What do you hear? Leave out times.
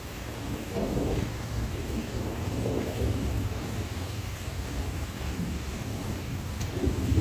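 Thunderstorm: steady rain with several long rolls of thunder.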